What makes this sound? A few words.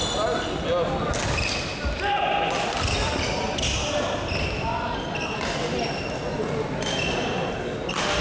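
badminton rally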